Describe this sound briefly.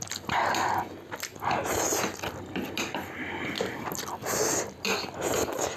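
Two people eating instant noodles and pork with chopsticks: chewing and bites, with chopsticks clicking against the plates.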